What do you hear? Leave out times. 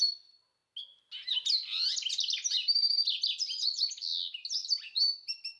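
A grey pintagol, a goldfinch × canary hybrid, singing.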